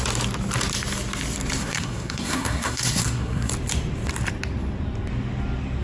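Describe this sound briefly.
Plastic snack wrapper crinkling as it is handled and torn open, a run of scattered sharp crackles.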